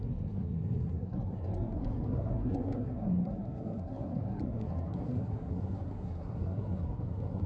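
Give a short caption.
Maserati Ghibli's 3.0-litre twin-turbo V6 heard from inside the cabin while driving, over road rumble.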